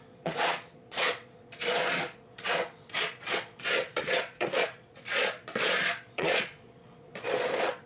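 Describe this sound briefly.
Quarter-inch notched steel trowel scraping thinset mortar across the floor in quick repeated strokes.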